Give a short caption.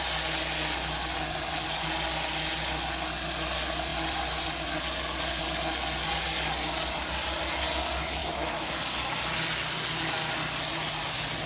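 Pressure washer running with a turbo (rotary) nozzle, its motor humming steadily under the constant hiss of the high-pressure water jet striking a stone wall.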